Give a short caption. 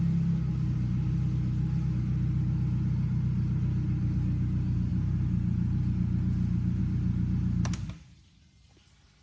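Selva 115 XSR Tarpon four-stroke outboard idling steadily.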